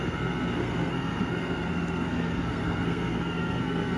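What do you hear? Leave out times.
Steady drone of a Bombardier Dash 8-400 turboprop airliner in flight, heard inside the passenger cabin: an even rushing noise with a constant low hum from the propellers, unchanging throughout.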